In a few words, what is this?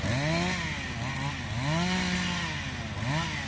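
forestry tractor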